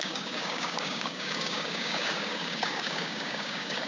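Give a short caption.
Water trickling and lapping along a kayak's hull, a steady wash.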